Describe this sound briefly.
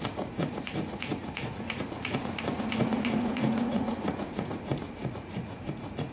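Razor blade scraping cured windshield-repair resin off the glass over the rock chip.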